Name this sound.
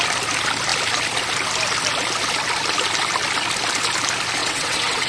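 stream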